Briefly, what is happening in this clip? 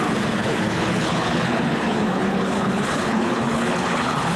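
Engines of several banger-racing cars running and revving at once around the track: a steady mix of engine noise with overlapping, shifting pitches.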